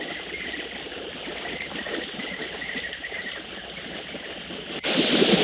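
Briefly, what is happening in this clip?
A swimmer doing the crawl in a pool.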